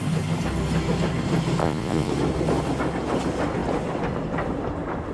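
Train running along the track, its wheels clicking and clanking irregularly over the rail joints.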